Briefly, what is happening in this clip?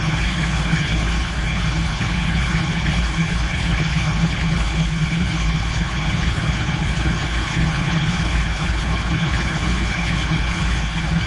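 Piper PA-25-235 Pawnee's six-cylinder Lycoming O-540 engine and propeller running steadily in flight, heard from inside the cockpit.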